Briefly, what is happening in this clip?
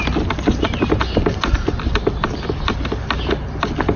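Small screws being turned by hand with a screwdriver into plastic door-panel trim.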